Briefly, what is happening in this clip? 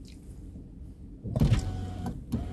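Knocks and rubbing of a phone being handled inside a car.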